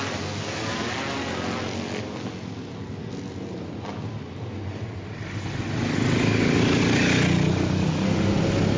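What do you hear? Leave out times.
Classic racing motorcycles running at high revs past a street circuit, one after another. The engines swell as each bike passes and fade away.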